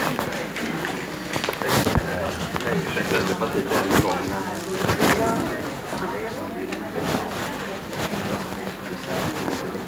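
Indistinct background voices and room noise in an office waiting hall, with a few sharp clicks or knocks, the loudest about two seconds in and another about five seconds in.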